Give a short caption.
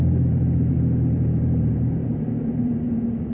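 Ford Ranger pickup driving at steady road speed, heard from inside the cab as a steady low engine and road drone.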